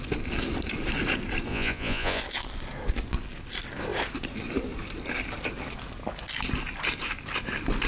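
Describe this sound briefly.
Close-miked chewing and slurping of angel hair pasta: wet mouth sounds with many sharp clicks scattered throughout.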